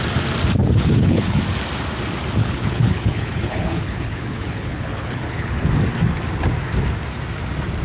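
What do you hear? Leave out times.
Steady rushing noise of a vehicle driving on a wet road in the rain, tyre hiss and wind mixed together, with a few low thumps of wind buffeting the microphone.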